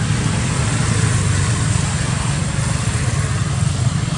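A steady low engine drone, like a motor vehicle idling or running nearby, with a faint outdoor hiss over it.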